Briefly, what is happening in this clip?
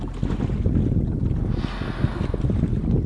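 Wind buffeting the microphone over a boat's motor running low and steady on open water, with about five brief hissing rushes of noise in the first two-thirds.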